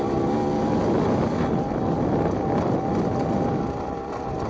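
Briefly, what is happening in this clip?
Two-stroke engine of a Yamaha TZR / MBK X-Power, tuned to 90 cc, revving up and down repeatedly as the bike is ridden.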